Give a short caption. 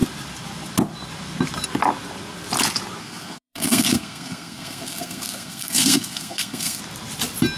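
Knife and cleaver knocking on a thick wooden chopping block: scattered single knocks.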